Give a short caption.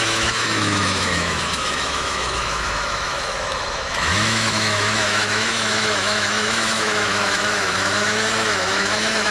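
Gas-powered stick blade edger running at high throttle as it edges along a sidewalk.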